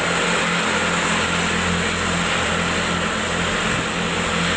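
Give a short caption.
Networker Turbo diesel multiple unit running at the station.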